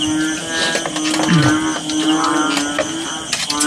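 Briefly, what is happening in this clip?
Bullfrogs calling.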